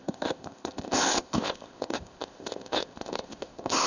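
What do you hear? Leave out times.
Small M3 screws and a screwdriver handled on a workbench: scattered light clicks and three short scraping rasps as the screws are set into a 3D-printed plastic slewring plate and one is driven in.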